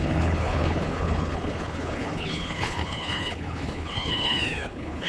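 A stray cat meowing twice, a couple of seconds in and again about four seconds in; the second meow is longer and falls in pitch.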